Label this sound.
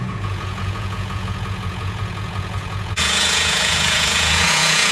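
diesel engine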